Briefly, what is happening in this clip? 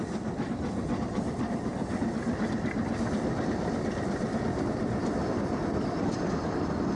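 Narrow-gauge steam locomotive hauling a passenger train, its steam exhaust and wheels clicking over the rail joints, growing steadily louder as it approaches.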